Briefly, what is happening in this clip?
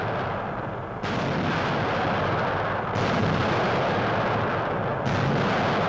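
Heavy artillery firing and shells bursting in a dense, continuous din of gunfire.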